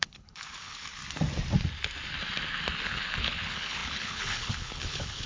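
Wood campfire crackling with a steady hiss that comes in about half a second in, while an aluminum shovel with a quesadilla on it is held in the flames. A couple of dull knocks come near two seconds.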